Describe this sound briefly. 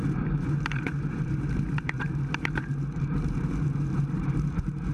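Steady wind noise over a bicycle-mounted camera's microphone while riding a road bike at about 23 mph.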